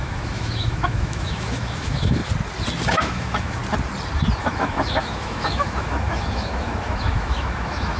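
Chickens clucking in short, scattered calls, the loudest about two and a half seconds in, with a couple of low thumps among them.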